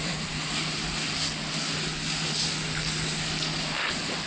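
Spray wand hissing as it sprays liquid onto a concrete driveway, over a steady machine hum, with one short louder swish about four seconds in.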